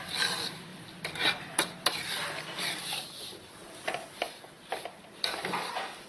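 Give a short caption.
A perforated metal spatula stirs and scrapes a crumbly flour-and-khoya mixture around a metal kadhai, with irregular scrapes and clinks of metal on metal.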